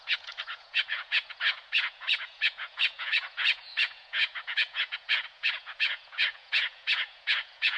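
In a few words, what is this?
frog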